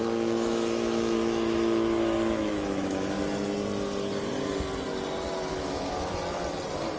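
18 HP outboard motor of a racing tunnel boat running at speed: a steady engine drone that drops slightly in pitch about two and a half seconds in, then wavers up and down.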